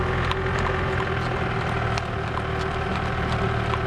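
A golf cart's motor running steadily alongside a gaited horse whose hooves clip-clop on the road surface in irregular sharp knocks.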